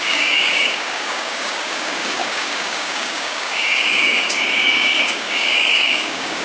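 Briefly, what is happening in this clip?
Steady rain falling on a flooded paved surface, with single drops ticking sharply now and then.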